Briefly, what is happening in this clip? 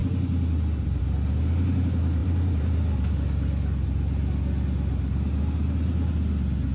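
Rat rod's engine running at low road speed with a low note, the revs rising and falling several times as it is driven slowly.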